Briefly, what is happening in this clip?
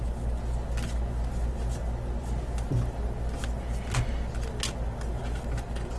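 Trading cards being handled at a table: faint sliding and small ticks.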